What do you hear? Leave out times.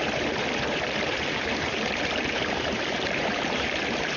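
Small rocky stream trickling and splashing in a little cascade between boulders into a shallow pool: a steady, unbroken flow of water.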